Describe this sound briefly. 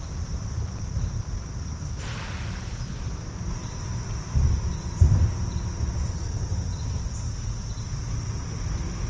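Steady high-pitched insect chorus over a low outdoor rumble, with a few slow swells and brief swooshes like passing traffic.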